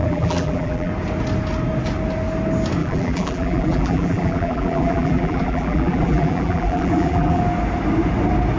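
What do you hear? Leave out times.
Seoul Subway Line 7 train heard from inside the car as it runs between stations: a steady rumble of the wheels on the rails.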